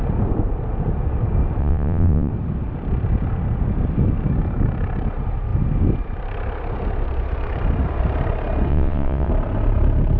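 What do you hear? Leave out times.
National Park Service rescue helicopter flying and manoeuvring close by: a steady turbine whine with the chop of the rotor blades.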